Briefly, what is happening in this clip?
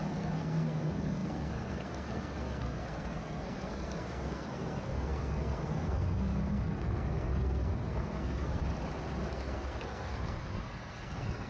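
City street ambience: a steady rush of traffic noise with wind buffeting the microphone, the low rumble swelling and easing in gusts.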